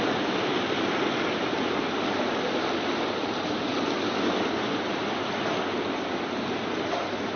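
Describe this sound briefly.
Small sea waves washing over a flat rocky shore: a steady rushing wash that swells and eases.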